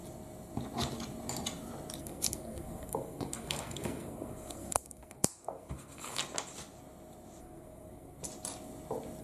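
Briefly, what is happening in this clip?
Plastic LEGO bricks clicking as they are pressed and snapped together, with loose pieces being handled and clattering on a wooden table; sharp clicks come irregularly, a few much louder than the rest.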